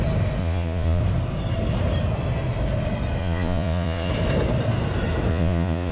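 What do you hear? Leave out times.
Double-stack intermodal freight cars rolling past at speed close by: a steady, loud rumble of steel wheels on rail that holds even throughout.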